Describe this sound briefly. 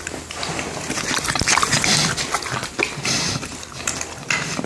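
A pig chewing and smacking on hand-fed treats: an irregular run of clicks and crunches.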